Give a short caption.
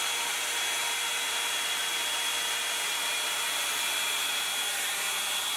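Hot Tools Pro One Step Blowout hot-air brush running steadily on heat: an even rush of fan and air with a thin, steady high whine on top.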